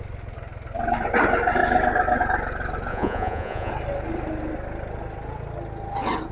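John Deere 5060E turbo diesel tractor engine running steadily under load while pulling a disc harrow. From about a half to two and a half seconds in there is a louder stretch with a higher held tone and a sharp knock.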